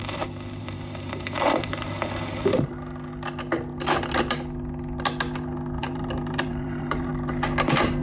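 Dansette Major record player at the end of a 45: the stylus clicks in the run-out groove over a low hum. About two and a half seconds in, the autochange mechanism lifts the tonearm and swings it back to its rest with a string of mechanical clicks, ending in a louder knock.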